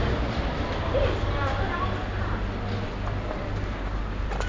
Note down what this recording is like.
“No shopping in the open (closed) market at the time of covid19” Soundwalk, Chapter XX of Ascolto il tuo cuore, città, Tuesday March 24 2020. No shopping in the open air square market at Piazza Madama Cristina, district of San Salvario, Turin: the market is closed. Two weeks after emergency disposition due to the epidemic of COVID19. Start at 11:15 a.m., end at h. 11:41 p.m. duration of recording 25’57”'', The entire path is associated with a synchronized GPS track recorded in the (kml, gpx, kmz) files downloadable here: